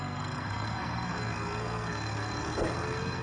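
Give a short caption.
Mahindra 575 DI tractor diesel engines running steadily while one tractor tows another out of the mud.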